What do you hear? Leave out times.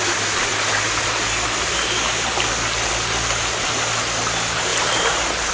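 Small rainforest stream flowing steadily.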